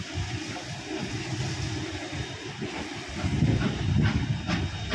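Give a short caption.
Double-headed steam locomotives, R766 and 5917, working a train past at speed with a steady beat of exhaust and hiss of steam.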